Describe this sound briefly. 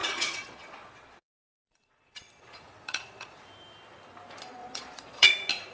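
Steel combination spanner clinking against the nuts, bolts and bracket plate as the anchor bolts of a steel lift guide-rail bracket are tightened on a concrete wall: a run of irregular sharp metallic clinks.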